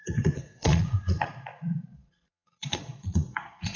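Computer keyboard keys tapped in two short irregular bursts of keystrokes, with a pause between them.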